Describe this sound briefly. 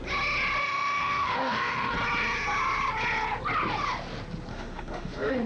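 Young players' voices cheering.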